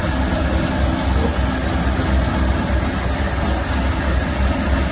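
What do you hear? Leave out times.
Steady machine hum, heavy in low drone, from a running rig where an electric motor is belt-coupled to a large drum and a fan heater is blowing.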